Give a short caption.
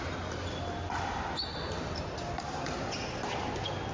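Pickleball paddles striking a plastic ball in a fast rally.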